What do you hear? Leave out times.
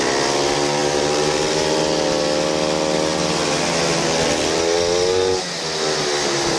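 Speedway motorcycle's single-cylinder methanol-burning engine, heard from a camera on the bike, running hard.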